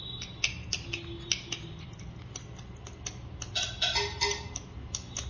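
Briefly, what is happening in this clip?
Small round bell on a puppy's collar jingling as the puppy moves.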